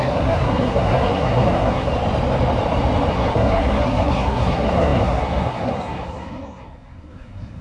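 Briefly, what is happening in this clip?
Container flat wagons of a freight train rolling past at speed: a loud, steady rush of steel wheels on rail.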